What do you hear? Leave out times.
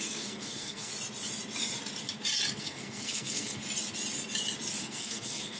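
Steel kitchen knife blade stroked back and forth on a wet whetstone.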